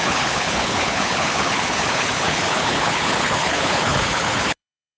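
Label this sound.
stream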